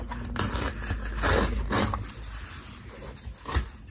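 Fingernails picking and scraping at the paper seal tape on the end of a cardboard smartphone box, with short tearing rasps about one and a half and two seconds in, and a sharp tick just before the end.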